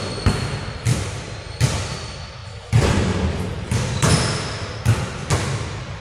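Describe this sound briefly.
Basketball bouncing on a hard indoor court: a steady run of irregular thuds echoing in a large hall.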